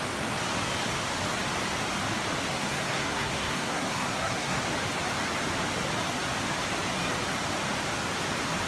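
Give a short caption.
Water rushing over a waterfall's broad, shallow rock cascades: a steady, even rush.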